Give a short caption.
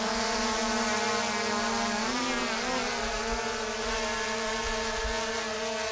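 DJI Spark quadcopter's propellers and motors humming steadily with several tones at once.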